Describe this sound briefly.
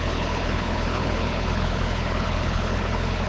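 Tractor's diesel engine running steadily under load as it pulls a middle buster plow down the potato rows, digging the potatoes out.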